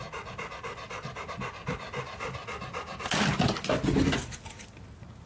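A dog panting fast and steadily. About three seconds in comes a loud thump, then a few lighter knocks as its paws hit the wooden deck boards while it jumps about.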